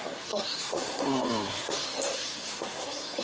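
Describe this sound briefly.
Hands stirring a mix of sand, perlite and polystyrene beads in a glass bowl: irregular clicks and gritty scrapes of the grains against the glass.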